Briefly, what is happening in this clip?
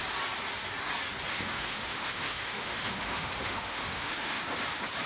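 A 2.5-inch hoseline's 1 1/8-inch smooth-bore tip flowing a solid stream into the ceiling: a loud, steady hiss and rush of water striking and spattering off the ceiling and debris.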